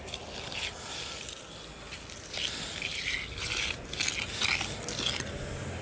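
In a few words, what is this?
concrete trowel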